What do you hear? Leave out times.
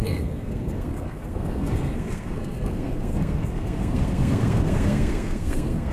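Wind buffeting the microphone of a camera carried through the air on a paraglider in flight.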